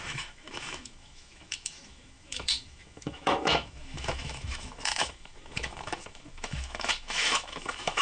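Cardboard packaging being opened by hand. A utility knife slices through packing tape at the start, then cardboard scrapes and rustles as a printed sleeve is slid off the inner box, with several sharp scrapes along the way.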